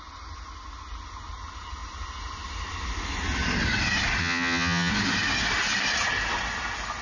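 Electric multiple-unit passenger train passing at speed on the near track. A rush of wheel and air noise builds, is loudest about three and a half to five and a half seconds in with a few sharp clacks, then fades as the train moves away.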